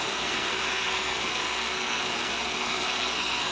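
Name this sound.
truck engine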